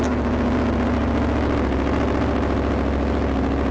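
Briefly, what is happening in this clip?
Aprilia Tuono V4 motorcycle's V4 engine running at low, steady revs.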